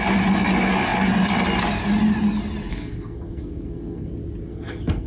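Electric stand mixer running with its wire whisk, beating egg whites toward soft peaks in a stainless steel bowl, then stopping about three seconds in. A few sharp clicks near the end come from the mixer head being handled.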